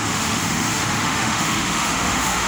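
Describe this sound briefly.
Street traffic: a car driving on a wet road.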